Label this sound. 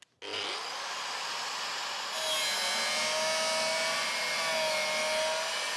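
angle grinder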